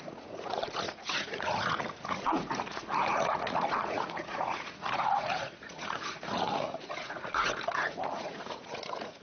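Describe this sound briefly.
Bulldogs and a mastiff play-fighting, their growls and yips coming in short, irregular outbursts.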